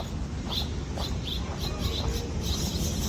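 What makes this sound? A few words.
footsteps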